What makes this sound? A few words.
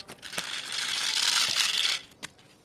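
toy train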